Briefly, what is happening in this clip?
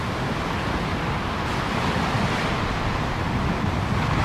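Sea surf.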